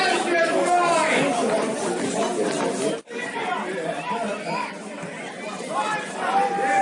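Indistinct voices of players and spectators calling out and chattering at a football match, with no clear words. The sound breaks off sharply for an instant about halfway through, and the voices are quieter after it.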